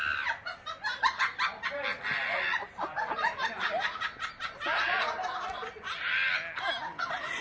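Laughter in quick, repeated bursts.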